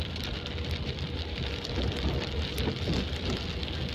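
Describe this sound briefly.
Car driving in rain, heard from inside the cabin: a steady low rumble of engine and tyres on the wet road under the hiss of rain, with scattered ticks of drops striking the car.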